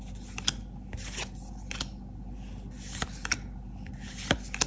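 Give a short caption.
Dragon Ball Super Card Game cards being moved one at a time through a hand-held stack.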